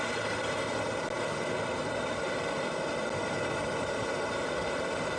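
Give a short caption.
Hand-held propane torch burning with a steady hiss, its flame held on wood chips in a smoke generator to light them.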